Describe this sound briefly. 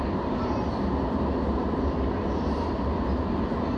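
Confederation Line light rail train running along the track between stations: a steady rumble and rolling noise with no sudden events, heard from on board.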